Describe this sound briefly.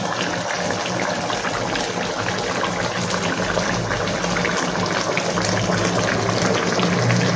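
Rohu fish curry gravy simmering in an aluminium kadai: a steady bubbling with many small popping crackles. A low steady hum runs underneath.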